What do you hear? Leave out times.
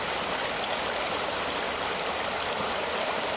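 Shallow rocky stream rushing and splashing over stones and a fallen log in a steady, unbroken hiss of white water.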